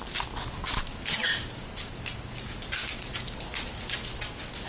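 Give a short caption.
A dog's claws clicking and tapping irregularly on a hardwood floor as she walks about.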